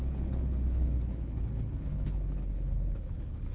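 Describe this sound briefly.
Motorhome engine idling while stopped.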